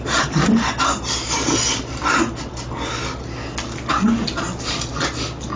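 Close-miked mouth and breath sounds of a man eating spaghetti while laughing under his breath: short chewing and slurping noises mixed with breathy chuckles.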